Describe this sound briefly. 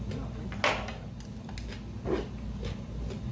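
Ramen noodles being slurped in several short, noisy sucks.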